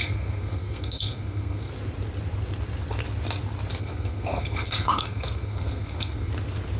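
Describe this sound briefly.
Chewing of soft steamed veg momos, heard as wet mouth clicks and smacks at irregular intervals, with a faint low hum underneath.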